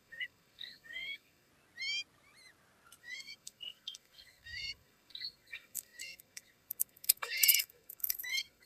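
Nestling birds begging with faint, short, high chirps that rise in pitch, repeated every half second or so. They grow louder and crowd together about seven seconds in.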